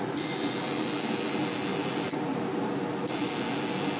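High-pitched electrical hiss with several steady whining tones from a high-voltage spark-gap circuit, switching on shortly after the start, cutting off with a click a little past two seconds in, and coming back about a second later.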